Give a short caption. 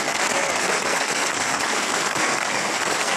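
A large audience applauding, a dense and steady clapping.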